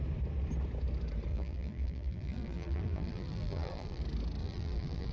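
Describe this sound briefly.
Car driving, heard from inside the cabin: a steady low rumble of engine and tyres.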